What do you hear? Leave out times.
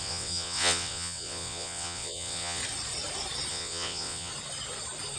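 Insects chirring in the forest at night, a steady high trill that pulses evenly.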